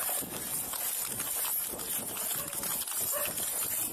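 Running footsteps on a body-worn camera, with a quick series of thuds and the camera and gear rubbing and jostling against the wearer's uniform.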